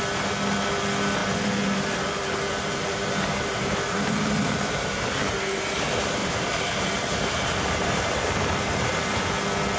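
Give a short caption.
Twin Tohatsu 30 hp outboard motors running together at high speed, a steady loud drone with the rush of water and spray from the planing aluminium hull underneath.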